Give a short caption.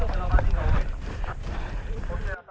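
Footsteps crunching through snow, with wind rumbling on the microphone.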